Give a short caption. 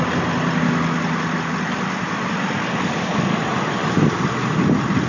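Van-mounted Altec bucket truck running, its engine and hydraulics driving the boom up.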